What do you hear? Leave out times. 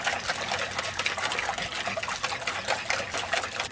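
A Yorkshire terrier pawing and splashing water in a plastic bucket, in rapid, continuous splashes.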